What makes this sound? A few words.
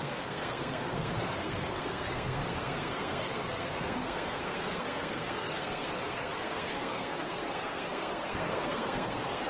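thunderstorm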